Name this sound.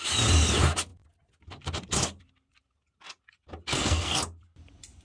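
cordless drill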